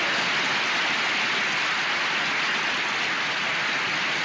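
Studio audience applauding steadily, a dense even clatter of many hands.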